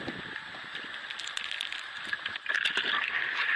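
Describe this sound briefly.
A tree climber handling a climbing rope and gear among snowy fir limbs: rustling and scraping, with scattered sharp clicks and jangles of hardware.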